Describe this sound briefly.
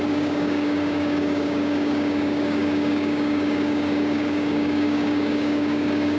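New Holland tractor's diesel engine working hard as it pulls a cultivator deep through the soil, heard close to the exhaust stack.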